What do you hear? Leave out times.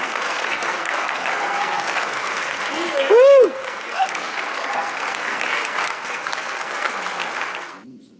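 Audience applauding and cheering after a school jazz band's piece.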